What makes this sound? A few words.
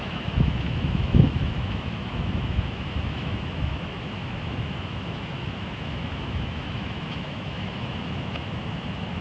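wind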